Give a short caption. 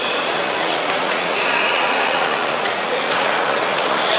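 Table tennis balls clicking off bats and tables, scattered irregular pocks over a steady murmur of many voices in a large hall.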